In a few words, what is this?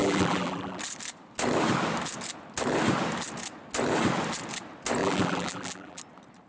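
shotgun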